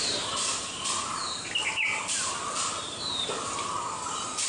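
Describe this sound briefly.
Wild birds chirping: many short, separate calls scattered over a steady high hiss.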